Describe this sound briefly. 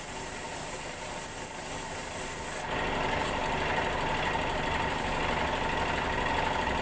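Compressed-air paint spray gun hissing as paint is sprayed, over a steady machine hum.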